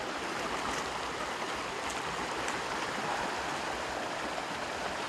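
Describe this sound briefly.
River water flowing steadily, an even wash of water noise.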